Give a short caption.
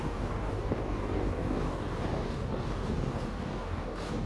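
Canal boat's motor running with a steady low hum under water wash and wind on the microphone.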